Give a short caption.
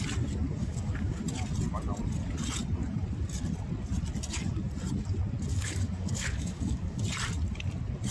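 Hand hoe (homi) digging through shelly tidal mud for Manila clams.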